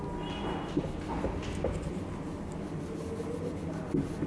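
Marker pen writing on a whiteboard: faint rubbing strokes broken by light taps of the tip on the board, about a second in, just before two seconds, and a louder one near the end.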